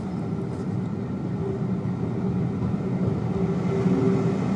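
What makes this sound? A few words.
train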